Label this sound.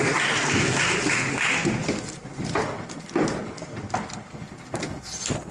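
applause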